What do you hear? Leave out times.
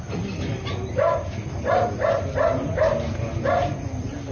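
A dog barking repeatedly in about a dozen short barks at uneven intervals.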